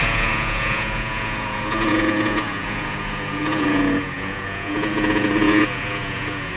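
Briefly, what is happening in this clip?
Supermoto motorcycle engine under hard riding: it revs up with its pitch climbing, drops sharply several times as it shifts or closes the throttle, eases off into corners and pulls again. Wind rushes over the helmet-mounted microphone throughout.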